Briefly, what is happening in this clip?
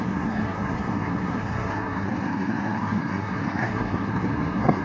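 Rice combine harvester's engine and threshing machinery running steadily under load while it cuts the crop.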